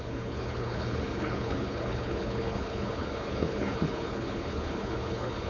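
Steady low mechanical hum, with a few faint clicks around four seconds in as the plastic nut under a toilet tank is turned by hand.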